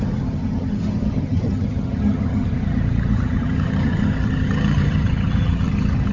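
McLaren sports car's twin-turbo V8 running at low revs as the car pulls away slowly, growing louder about one and a half seconds in and then holding steady.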